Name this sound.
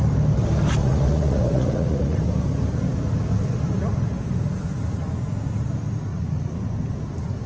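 ambient noise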